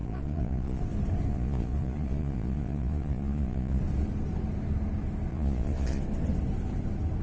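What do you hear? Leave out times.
Steady engine drone and road noise of a Hino-chassis express coach bus on the move.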